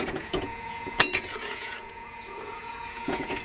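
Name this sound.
ladle stirring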